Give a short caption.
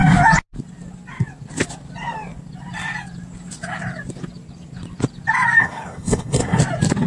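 Chickens clucking and calling repeatedly, with a rooster crowing among them. Sharp knife taps on a cutting board come in short runs as an onion is sliced.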